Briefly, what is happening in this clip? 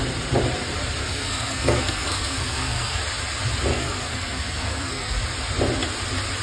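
Grated bottle gourd sizzling as it fries in ghee in a metal kadhai, with a spatula scraping through it against the pan now and then.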